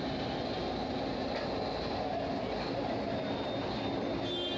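Backhoe loader's diesel engine running steadily close by as the machine works its arm, with a low rumble throughout.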